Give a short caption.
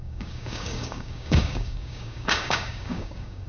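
A series of sharp slaps and thuds from two men grappling barefoot on a training mat, about six in all.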